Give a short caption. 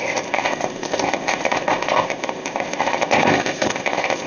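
Utility knife blade scratching and slicing along the plastic sheathing of an electrical cable to strip it.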